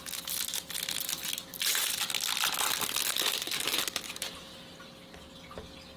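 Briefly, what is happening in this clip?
Foil wrapper of a Topps Chrome baseball card pack crinkling and tearing as it is opened by hand.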